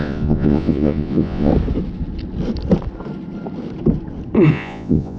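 Water lapping against a plastic fishing kayak's hull, with irregular knocks and scrapes on the deck as a freshly landed small snapper is handled.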